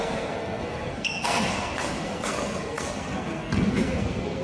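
Badminton rally in a large hall: sharp racket-on-shuttlecock hits about every half second, a short high squeak about a second in, and low thuds of footwork a little later.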